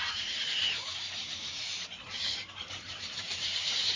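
Egret nestlings begging in the nest: a thin, rapid, high-pitched chatter.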